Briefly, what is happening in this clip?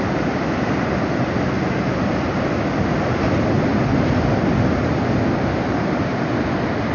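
Ocean surf breaking on a beach: a steady, even wash of waves.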